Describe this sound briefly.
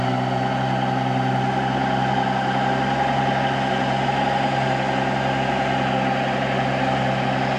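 Truck engine running steadily as a log-loaded truck pulls slowly forward.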